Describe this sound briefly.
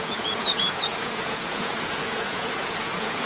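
Steady rush of a cascading waterfall.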